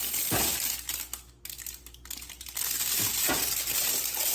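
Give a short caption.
Rummaging through food items: a handful of light knocks and clunks.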